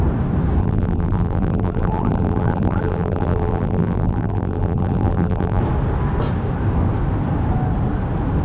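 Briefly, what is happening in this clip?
Wind buffeting the microphone over the hum of city traffic far below, with an emergency siren wailing and yelping.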